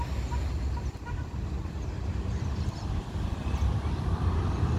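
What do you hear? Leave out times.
Road traffic.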